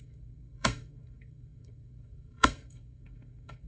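Two sharp plastic clicks about two seconds apart, with a few faint ticks between, as a plastic opening tool pries at the laptop keyboard's ribbon cable connector latch; the latch is stiff and hard to lift.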